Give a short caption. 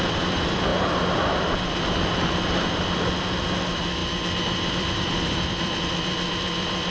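Electric motors and propellers of a Hobbyking X900 tricopter, heard from the action camera mounted on its frame.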